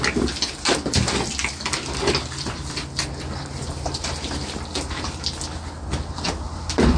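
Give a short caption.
Irregular light knocks, clicks and short scrapes of hand work, over a low steady hum.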